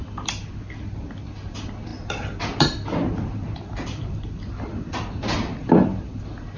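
Kitchenware being handled: scattered light clicks and knocks, with two louder knocks about two and a half seconds in and about five and a half seconds in.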